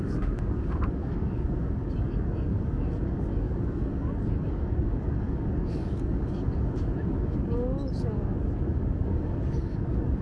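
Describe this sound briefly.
Airliner cabin noise in flight: a loud, steady low rumble of engines and rushing air that goes on without a break.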